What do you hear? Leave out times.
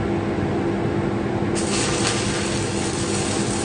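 Stick (arc) welding with a 7018 electrode on a steel hull seam.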